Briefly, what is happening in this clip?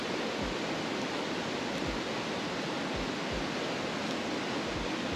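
Mountain stream's running water rushing steadily.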